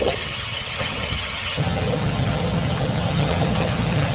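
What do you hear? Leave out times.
Beef cubes sizzling in a frying pan, a steady hiss.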